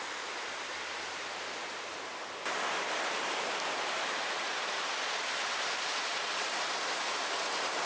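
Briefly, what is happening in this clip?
Rough sea surf breaking and washing up on a sandy beach.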